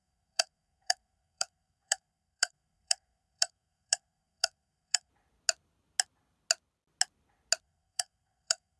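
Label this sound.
clock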